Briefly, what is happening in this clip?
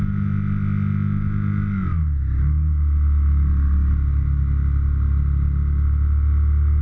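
2004 Aprilia Futura's V-twin engine heard from the tank while riding.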